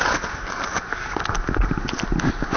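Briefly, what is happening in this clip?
Cardboard shipping box being ripped open by hand.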